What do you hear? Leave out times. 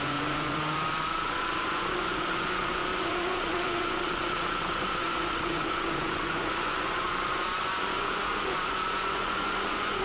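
125cc two-stroke kart engine running hard on track, recorded onboard, its pitch rising and falling over and over as the kart accelerates down the straights and backs off for corners.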